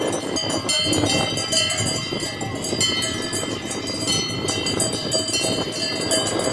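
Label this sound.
cowbell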